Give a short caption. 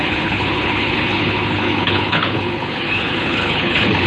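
JCB 3DX Eco backhoe loader's four-cylinder diesel engine running steadily as the machine pushes on its stabiliser leg to free itself from deep compost.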